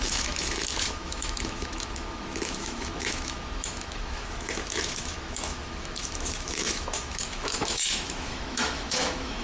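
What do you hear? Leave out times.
Clear plastic wrapping crinkling and tearing as it is pulled off a cardboard headset box by hand.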